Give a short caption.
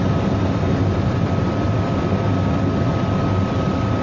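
AH-1Z Viper attack helicopter in flight, heard from inside the cockpit: a loud, steady mix of rotor and twin-turboshaft engine noise with a high steady whine on top.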